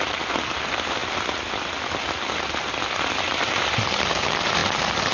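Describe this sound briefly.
Steady rain falling.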